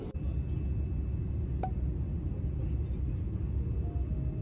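Steady low rumble of a jet airliner's cabin, engine and airflow noise heard at a window seat on the descent, with one sharp click about two seconds in.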